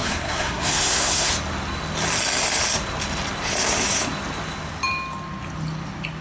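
Three short breathy bursts of mouth noise as a person eats noodles from chopsticks, then a light clink with a brief ring from a ceramic bowl about four and a half seconds in.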